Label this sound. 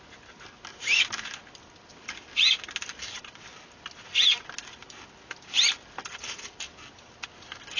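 electric drill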